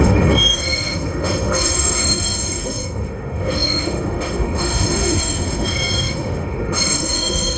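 Container wagons of a TasRail freight train rolling past, their low rumble dropping away about half a second in. Then the wheels squeal high-pitched, in three bursts of about two seconds each.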